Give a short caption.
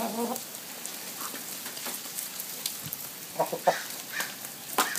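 Backyard chickens clucking and ducks quacking in short, scattered bouts as the flock feeds, with a few short clicks between calls.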